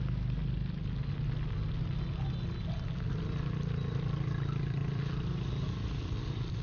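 Cubes of rice-flour cake sizzling steadily in hot oil on a large flat iron frying pan while being par-fried, over a steady low rumble.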